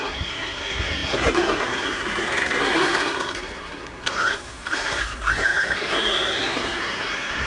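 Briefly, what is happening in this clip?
FTX Viper brushless RC buggy on a 4S LiPo making high-speed passes.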